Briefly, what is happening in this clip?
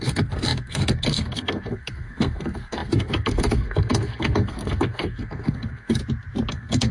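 Hand driver on a dashboard bolt, clicking rapidly and unevenly as it is turned back and forth to undo 8 mm bolts.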